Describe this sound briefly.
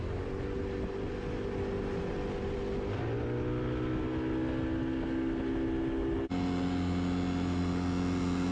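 Boat's outboard motor running at high speed, its pitch climbing steadily as it accelerates, over the rush of water spraying along the hull.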